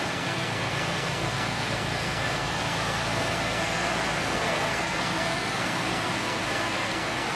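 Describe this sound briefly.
Articulated lorry wading slowly through deep floodwater: a steady rush of surging, splashing water with the truck's diesel engine humming low underneath.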